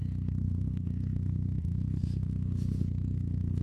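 Yamaha FZ-09's inline three-cylinder engine idling steadily through a Black Widow aftermarket full exhaust, with some scraping and rustling close to the microphone.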